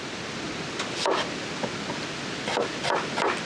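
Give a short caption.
Knife chopping on a cutting board.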